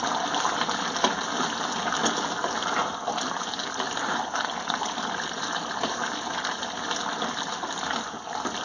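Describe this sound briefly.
Chicken and capsicum curry sizzling and bubbling in a metal wok over the flame, a steady hiss.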